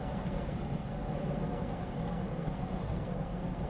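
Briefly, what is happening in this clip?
Engine and road noise of a moving vehicle.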